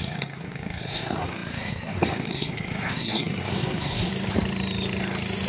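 A small engine running steadily at a low hum, with a short high falling chirp repeating about twice a second over it and a few light knocks.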